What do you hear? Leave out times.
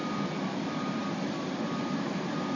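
Vehicle backup alarm beeping steadily and evenly over the running diesel engines of a street sweeper and a garbage truck, as the sweeper's raised hopper tips its load into the truck.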